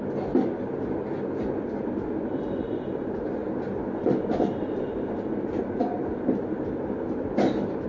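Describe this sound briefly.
Scattered light metallic clicks and clinks as the thin titanium panels of a folding wood-burning camping stove are handled and fitted together at their hinges, about ten in all, over a steady background rumble.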